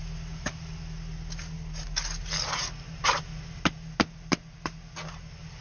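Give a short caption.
A work boot being knocked and scraped to get dog poop off its sole.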